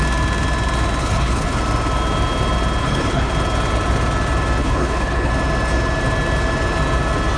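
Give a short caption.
Tour helicopter in flight, heard from inside its cabin: a loud, steady deep rotor and engine rumble with a few constant high-pitched tones over it.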